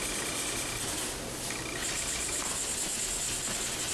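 Pink felt-tip marker scribbling on a paper printout in rapid back-and-forth strokes, a faint scratchy rub. It comes in two spells with a short pause about one and a half seconds in.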